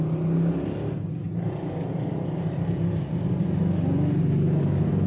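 A motor or engine running with a steady low hum that grows slowly louder toward the end.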